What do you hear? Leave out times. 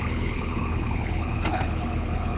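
JCB 3DX backhoe loader's diesel engine running steadily as it works the hydraulic arm, with occasional knocks and clatter of soil and stones tipped from the bucket into a steel tractor trolley.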